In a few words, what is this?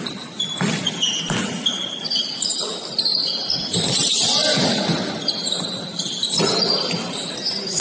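basketball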